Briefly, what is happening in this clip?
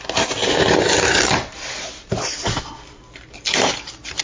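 Sealed cardboard case being torn and cut open.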